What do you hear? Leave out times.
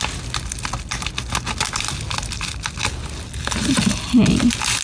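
Bubble wrap crinkling and crackling as it is pulled off nail polish bottles by hand, in many irregular sharp crackles.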